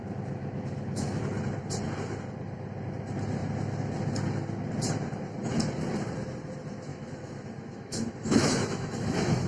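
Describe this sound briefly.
Mercedes-Benz Citaro city bus heard from inside the passenger cabin while driving: a steady engine and road rumble, with frequent short clicks and rattles from the cabin.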